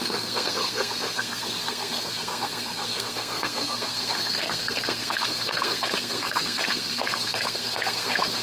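A Rottweiler lapping water from a shallow foldable plastic dog pool, a quick run of wet, splashy laps that grows louder about halfway through, over the steady hiss of a garden hose filling the pool.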